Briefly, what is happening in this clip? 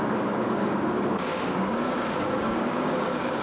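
McLaren M8E Can-Am car's 7.2-litre V8 idling steadily, blipped a few times so the revs briefly rise and fall.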